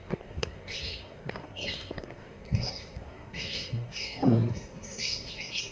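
Birds chirping in short high bursts about once a second, coming closer together near the end. Clicks and a low thump about four seconds in come from the phone being handled.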